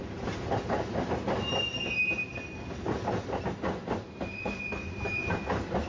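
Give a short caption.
Freight train cars rolling past close by: steel wheels clacking in a steady rhythm over the rails.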